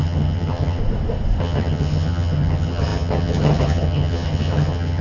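Sound inside the cabin of a KiHa 110 series diesel railcar under way: a steady low rumble of the engine and of the wheels running on the rails, with a few faint clicks.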